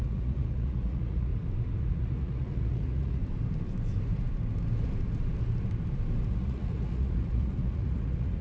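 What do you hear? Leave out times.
Steady low rumble of a car driving at road speed, heard from inside the cabin: engine and tyre noise on asphalt.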